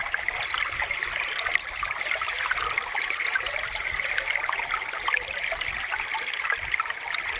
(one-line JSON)
{"title": "1745 N Spring Street #4 - Water Spring on Owens Lake", "date": "2022-08-24 12:00:00", "description": "Metabolic Studio Sonic Division Archives:\nWater spring on Owens Dry Lake. Recorded with H4N stereo microphones and 1 underwater microphone", "latitude": "36.48", "longitude": "-118.03", "altitude": "1090", "timezone": "America/Los_Angeles"}